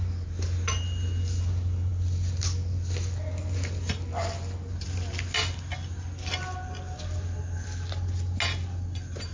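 Scattered light clinks and knocks, two of them sharp and loud about three seconds apart, over a steady low hum.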